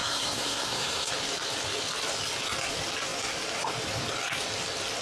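Sliced potatoes with cumin seeds frying in oil in a metal kadhai, uncovered, to brown lightly: a steady soft sizzle with a few small pops scattered through it.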